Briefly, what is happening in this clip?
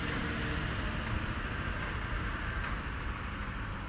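Steady low rumble of a heavy diesel engine.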